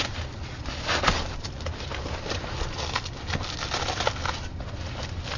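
Fabric rustling and scraping as a swimmer-cut rifle plate is worked into the stretch-panel plate pocket of a JPC 2.0 carrier, with small knocks of the plate against the carrier. The stretch panels make it a tight fit.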